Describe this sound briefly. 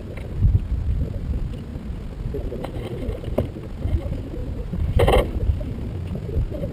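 Wind buffeting the microphone of a camera mounted on a hang glider, with scattered knocks, clicks and rustles as the pilot gets into his harness and handles the glider.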